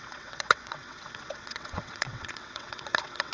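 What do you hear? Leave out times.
Heavy rain.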